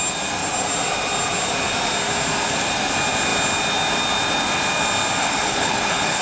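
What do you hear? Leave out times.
Kobalt electric leaf blower running at steady full speed, a high whine over a loud rush of air, blasting air through a corrugated drain pipe to flush it out.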